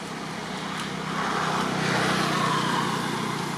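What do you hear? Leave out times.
A motor vehicle passing by.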